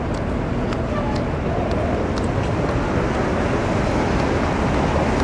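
City street traffic on rain-wet pavement: a steady wash of tyre and engine noise that grows a little louder, with a few faint ticks.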